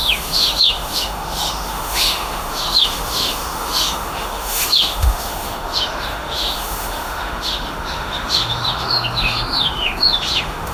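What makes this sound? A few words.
birds, garden hose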